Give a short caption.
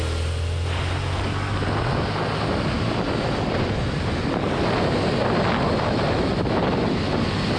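Yamaha MT-07's parallel-twin engine running at road speed.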